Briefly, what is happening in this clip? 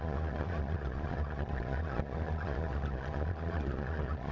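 Racing ATV engine running hard and steadily without a break as the quad is driven at speed over a rough, rocky dirt trail.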